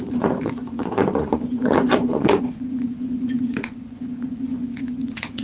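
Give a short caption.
Clear adhesive tape being handled and torn off a desk tape dispenser.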